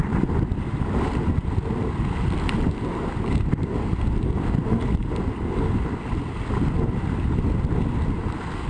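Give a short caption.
Wind buffeting the microphone of a camera mounted low on the deck of a small racing sailboat under way, over the rush of water along the hull. The noise is deep and continuous and swells and dips in gusts.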